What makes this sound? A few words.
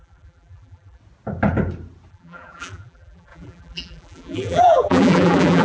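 wind noise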